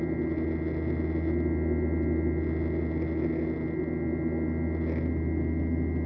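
Airliner cabin noise during the climb after takeoff: the jet engines and rushing air make a steady drone with a low hum and a constant high whine.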